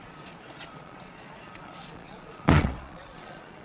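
A Chevrolet Corvette C8's passenger door slammed shut once, about two and a half seconds in: a single loud thud that dies away quickly.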